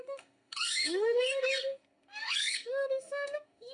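Rose-ringed parakeet calling: loud calls that sweep up in pitch and then hold, two longer ones followed by several short ones near the end.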